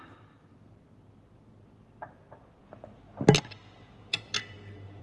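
Metal tools and parts clinking against metal: a sharp ringing clink at the start, a few light ticks between two and three seconds in, a louder clank about three and a half seconds in, then two more ringing clinks.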